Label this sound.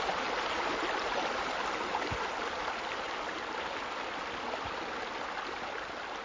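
flowing water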